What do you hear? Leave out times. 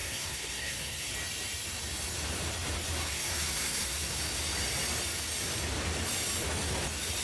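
Mixed freight train cars rolling past on steel rails: steady wheel-on-rail noise over a low rumble, with clicks from wheels over the rail joints and a faint high squeal from the wheels.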